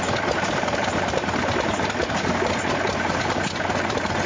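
Hit-and-miss stationary gas engines running, a steady, dense mechanical clatter of quick clicks and knocks.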